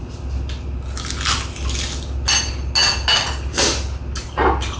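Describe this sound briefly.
Close-up mouth sounds of roasted laver (gim) being chewed, with many short crackly crunches.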